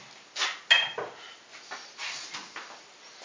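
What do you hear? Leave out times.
Hand tools being handled and set down by the lathe: a scatter of short knocks and clatters.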